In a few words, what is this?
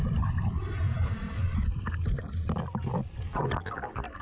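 underwater water noise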